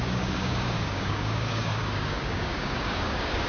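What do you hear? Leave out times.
Street traffic on wet asphalt: a steady hiss of tyres on the rain-soaked road.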